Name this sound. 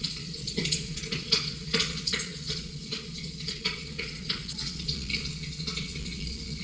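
clicks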